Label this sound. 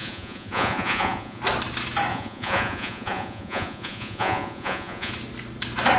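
bicycle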